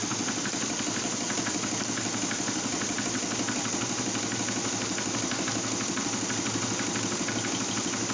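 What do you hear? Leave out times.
Homemade two-cylinder Stirling engine running steadily at speed, a fast, even mechanical clatter.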